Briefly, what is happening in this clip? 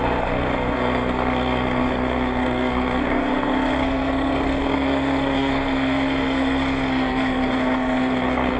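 Kawasaki Ninja 250R parallel-twin engine with a Dan Moto aftermarket exhaust, running at steady cruising revs, its note rising and falling gently.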